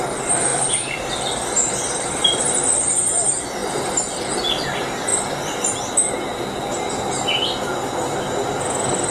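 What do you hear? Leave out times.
Insects trilling in repeated short, high-pitched bursts over a steady outdoor background, with scattered bird chirps.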